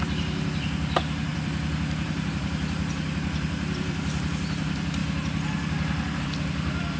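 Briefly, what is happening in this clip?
A motor engine running steadily, a low hum with a regular throbbing pulse, with scattered small clicks and taps over it.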